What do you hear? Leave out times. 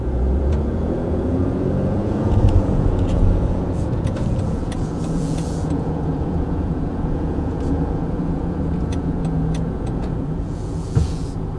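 Mercedes Sprinter van driving through town, heard from inside the cab.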